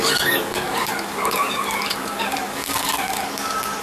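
Small flush cutters snipping the excess copper leads of LEDs and resistors on a dot PCB: several sharp, irregularly spaced clicks over faint handling rustle.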